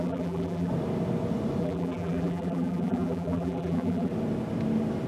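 Cessna 150's four-cylinder Continental O-200 engine and propeller running steadily at low taxi power as the light plane rolls along the taxiway.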